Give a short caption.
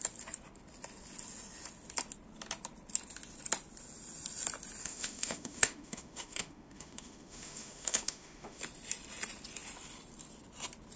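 Model-painting spray equipment running.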